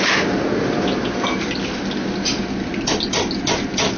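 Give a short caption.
Hot oil in a carbon-steel wok bubbling and sizzling as crumb-coated dough rolls deep-fry.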